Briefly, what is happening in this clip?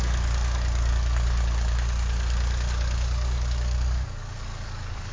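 David Brown 780 tractor's diesel engine running while it works a front-loader bale squeeze.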